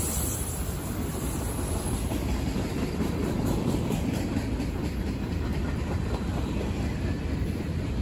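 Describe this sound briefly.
Freight train cars rolling steadily past close by: a continuous rumble of steel wheels on rail with a clickety-clack as the wheel sets cross rail joints.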